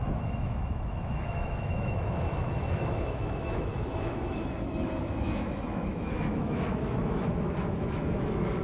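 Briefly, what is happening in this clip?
Jet airliner engines passing near the airport: a loud, steady rumble with a high whine that slowly falls in pitch.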